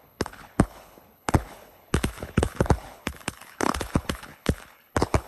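Magnus Fireworks 'Pitbull' 16-shot 200 g consumer cake firing: a rapid run of sharp bangs, several a second and often in quick pairs, with crackle between them. The bangs stop shortly before the end.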